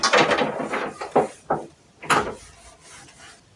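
Short scraping, rubbing and knocking sounds of a TV cabinet being cleaned by hand, in about four bursts: a longer rub in the first second, a sharp knock about one and a half seconds in, and two shorter scrapes after it.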